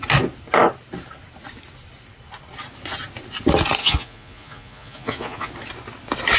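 Two sharp clicks about half a second in, then the rustle of paper cash envelopes and banknotes being picked up and handled.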